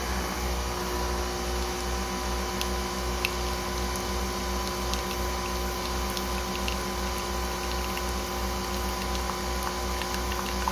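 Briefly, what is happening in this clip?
Nespresso Vertuo capsule machine brewing: the pump and the spinning capsule run with a steady hum over a fast low pulsing, and coffee pours in a thin stream into a ceramic mug.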